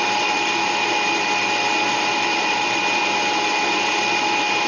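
A small electric motor running steadily: a constant whir with a thin, steady high whine over it.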